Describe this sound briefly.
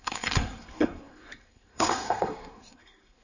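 Tyre levers knocking and clinking against a wheel rim as a tyre bead is levered off to reach the inner tube.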